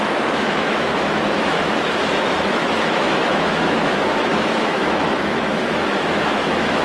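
Steady wind noise with a low, even drone of tugboat engines pushing a large ship.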